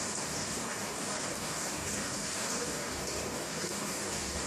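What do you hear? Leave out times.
Aquarium water circulation.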